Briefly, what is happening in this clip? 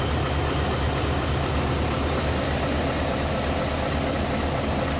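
Scania S520's 16-litre V8 diesel idling steadily, heard from inside the cab.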